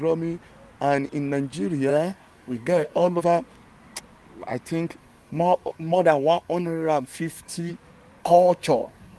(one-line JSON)
{"title": "Nordring, Hamm, Deutschland - Play ground recording", "date": "2011-06-18 19:30:00", "description": "The Nigeria Artist, drummer, educator, cultural-Producer talks to Radio continental about where he is coming from culturally, now based in Germany.His interaction with People", "latitude": "51.68", "longitude": "7.82", "altitude": "62", "timezone": "Europe/Berlin"}